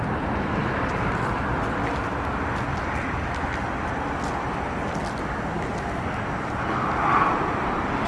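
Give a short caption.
Steady outdoor background noise of vehicles, with no nearby voices.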